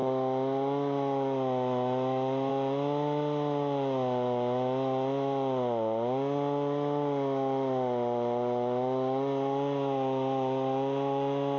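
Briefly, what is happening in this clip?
Two-stroke Stihl chainsaw held at high revs while cutting through a eucalyptus trunk.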